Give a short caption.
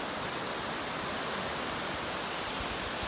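Ocean surf breaking and washing up the beach in a steady rush.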